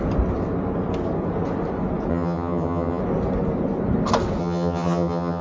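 Outdoor ambience: a steady low rumble and hiss, with a few sharp clicks or knocks about four seconds in.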